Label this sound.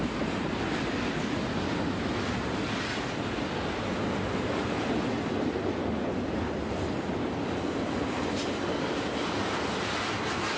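freight train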